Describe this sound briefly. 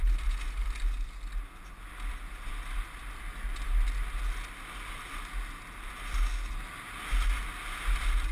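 Mountain bike riding fast down a woodland dirt trail: tyres running over dirt and the bike rattling over bumps, with wind buffeting the microphone in an uneven low rumble.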